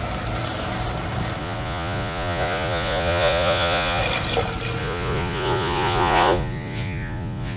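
Onions and tomatoes sizzling in coconut oil in a pot, then a stream of water poured into the pot from about two seconds in, louder than the sizzle; the pouring stops abruptly about six seconds in.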